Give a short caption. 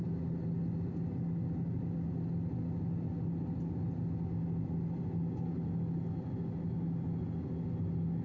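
Steady jet drone of an Airbus A321-211 in flight, its CFM56-5B engines and airflow heard from inside the cabin. It is a constant low hum with a couple of steady tones, with no change in level or pitch.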